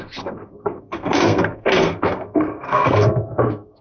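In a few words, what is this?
counterweight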